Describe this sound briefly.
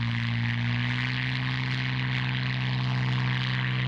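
Supermarine Spitfire T9's Rolls-Royce Merlin V12 piston engine and propeller running on the runway.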